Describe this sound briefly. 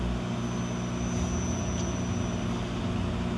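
A steady low mechanical hum.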